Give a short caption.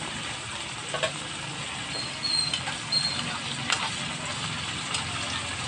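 Chicken livers sizzling in hot oil with onions in a frying pan.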